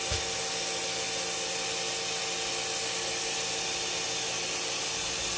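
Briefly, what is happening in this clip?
Mori Seiki MT-1500SZ CNC turn-mill center running.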